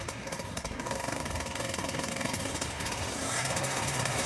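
KTM 50 mini dirt bike's single-cylinder two-stroke engine running while the bike stands still, a rapid buzzing rattle; about three and a half seconds in, its note steadies into an even hum.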